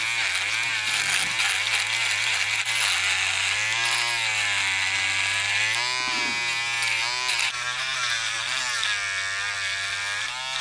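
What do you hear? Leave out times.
Taurus mini electric foil shaver running as it shaves moustache hair, a steady motor buzz whose pitch wavers up and down throughout.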